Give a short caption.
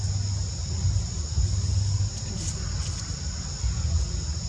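Steady high-pitched insect chorus, two even tones held throughout, over a low rumble, with a few faint clicks.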